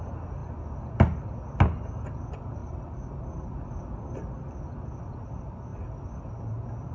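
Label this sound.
basketball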